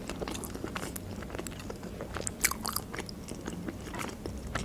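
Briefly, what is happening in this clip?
A person chewing a mouthful of fried-chicken tortilla wrap close to the microphone, heard as a run of small irregular mouth clicks and crunches.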